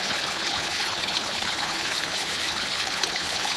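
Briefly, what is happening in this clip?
Light rain falling: a steady, even hiss of water with fine patter of drops.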